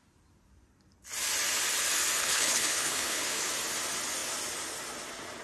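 Hot milk poured into a pan of vermicelli roasted in ghee, sizzling and hissing loudly as it hits the hot fat. The sizzle starts suddenly about a second in and slowly dies down.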